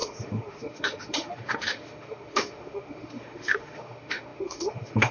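Scattered, irregular keystroke clicks on a computer keyboard.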